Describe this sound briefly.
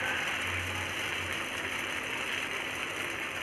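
Steady sizzling hiss of barnyard millet (varai) dosa batter cooking on a hot, oiled tawa.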